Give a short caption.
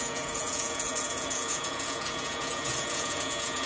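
Hankook heavy-duty CNC lathe turning a steel shaft: a steady machine hum of several tones over the gritty high hiss of the cut.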